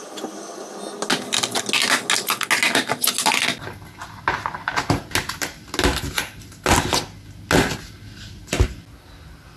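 Plastic lids being fitted and pressed down onto plastic food-storage containers: a flurry of clicking and clattering, then about six separate sharp snaps as the lids click shut.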